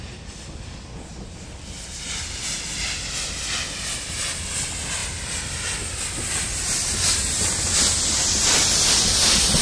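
NGG16 Garratt narrow-gauge steam locomotive working as a light engine: steady exhaust chuffs under a heavy hiss of steam, growing louder from about one and a half seconds in as the engine approaches.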